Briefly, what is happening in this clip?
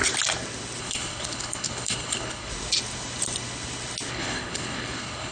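About a dozen small sharp clicks and taps of a laptop's copper CPU heatsink and its metal bracket being handled and set back down over the freshly pasted processor.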